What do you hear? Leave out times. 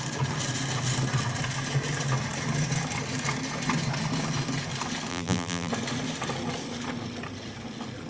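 OO-gauge model trains running on a layout: the small electric motors hum steadily and the wheels rumble along the track.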